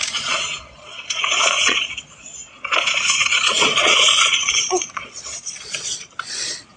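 A plastic bag crinkling and rubbing as it is handled close to a phone's microphone, in uneven stretches with light clicks.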